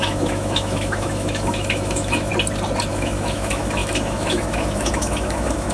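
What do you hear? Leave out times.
Aquarium water dripping and trickling as many small scattered clicks over a steady low hum.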